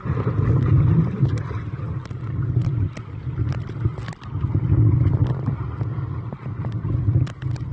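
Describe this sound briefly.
Muffled underwater water noise from a camera held below the surface.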